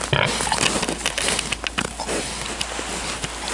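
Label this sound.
wild boar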